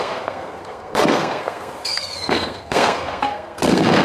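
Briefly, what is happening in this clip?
Firecrackers going off: about six sharp bangs, each trailing off.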